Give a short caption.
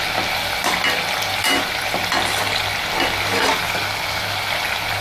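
Sweet pumpkin pakoras deep-frying in hot oil with a steady sizzle.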